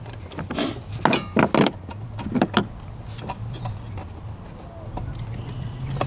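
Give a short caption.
Hand ratchet clicking in quick runs as a hose clamp on the silicone intake coupler is tightened, with scattered metal clicks and a few knocks from handling the tool and clamp.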